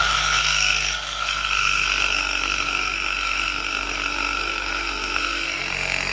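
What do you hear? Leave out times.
Corded jigsaw with a new, fine 20-teeth-per-inch scrolling blade running steadily while cutting a curve through a thick wooden board.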